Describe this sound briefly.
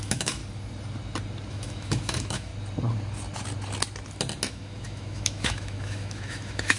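Scissors cutting open a microSD card's blister pack, with the card and plastic packaging handled.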